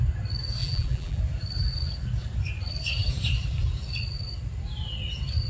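A cricket chirping: a high, even note repeating a little more than once a second. Under it runs a low steady rumble, and a few short bird calls come in near the middle, including one falling call.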